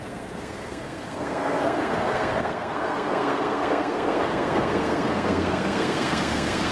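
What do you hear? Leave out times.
Istobal M1 rollover car wash working over a car: rotating brushes and water jets make a steady hiss.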